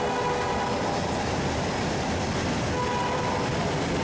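Freight cars of a long freight train rolling past close by: a steady, loud rumble of wheels on rail. A faint high steady tone rides over it, dropping out about half a second in and coming back near the end.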